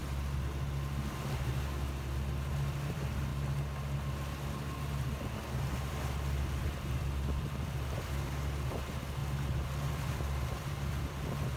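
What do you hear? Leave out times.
Motor boat's engine running at a steady speed, a constant low drone under a hiss of water and wind.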